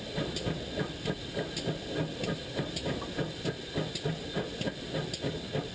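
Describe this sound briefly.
GWR pannier tank steam locomotive running along the line.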